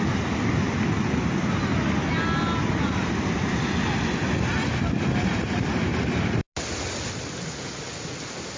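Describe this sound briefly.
Loud, dense rush of torrential muddy floodwater surging down a street.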